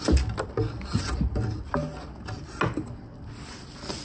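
A drawknife pulled along a log, scraping and peeling off the bark in several separate strokes. The sharpest scrapes come near the start, about two seconds in and near three seconds, and the last second is quieter.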